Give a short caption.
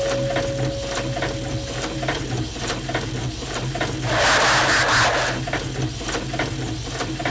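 Printing-press machinery clattering in a fast, even rhythm of clicks over a steady low hum, arranged as an experimental piece.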